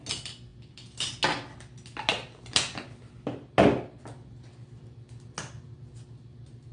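Plastic measuring spoons tapping, clicking and scraping against spice containers and a mixing bowl as spices are measured out: about six scattered sharp taps and short scrapes.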